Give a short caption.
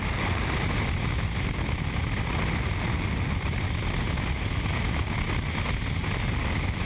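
Steady rush of an indoor vertical wind tunnel's airflow buffeting a camera microphone worn by a flyer inside the flight chamber.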